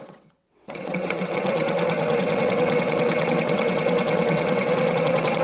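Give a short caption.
Electric sewing machine stitching a narrow zigzag in free-motion quilting, feed dogs lowered.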